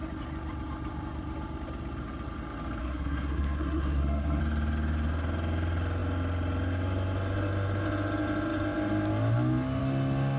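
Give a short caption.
Tow speedboat's engine running under way, pulling a banana boat.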